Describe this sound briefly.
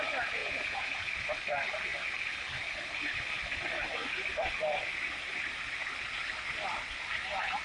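Garden pond fountains splashing steadily.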